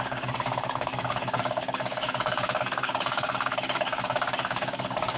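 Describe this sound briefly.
Scroll saw running, its blade stroking rapidly up and down as it cuts fretwork in thin plywood, over a steady motor hum; the cutting noise swells and fades as the work is fed.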